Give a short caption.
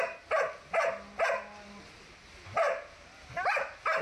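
German Shepherd barking repeatedly.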